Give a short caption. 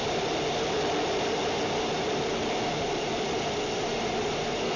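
Korail Seoul Subway Line 3 electric multiple unit (3000 series) running at steady speed through a tunnel: a loud, steady rumble and rush of the running train with a steady hum over it.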